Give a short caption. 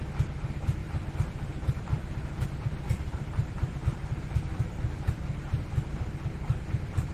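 Sawmill bandsaw machinery running steadily, its engine drive giving a low, fast, even pulsing, with a few faint knocks on top.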